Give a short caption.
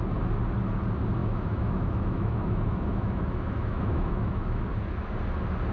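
Steady low rumble of road, tyre and engine noise inside the cabin of a Perodua Alza MPV cruising at highway speed, even throughout with no distinct events.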